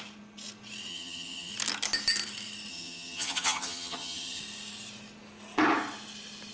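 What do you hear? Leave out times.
Skittles sorting machine running.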